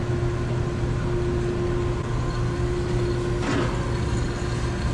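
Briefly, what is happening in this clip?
Steady drone of HVAC machinery running in a mechanical room: a low hum with a held mid-pitched tone.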